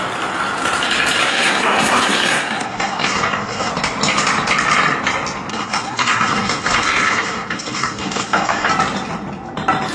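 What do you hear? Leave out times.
Marbles rolling and clattering down HABA plastic marble-run chutes, with many sharp clicks as they knock together and drop from one track piece to the next.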